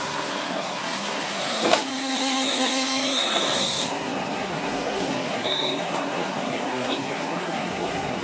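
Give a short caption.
Okuma MA60HB horizontal machining center running: a steady machine hum.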